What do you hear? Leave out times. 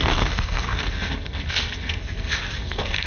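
Thin Bible pages being leafed through.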